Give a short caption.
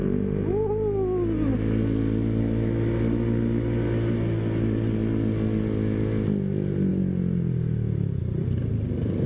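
Yamaha motorcycle engine running steadily under way, heard from on the bike.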